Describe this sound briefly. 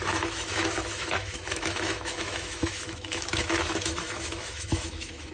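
Reformed gym chalk chunks crushed and crumbled by hand into a heap of chalk powder.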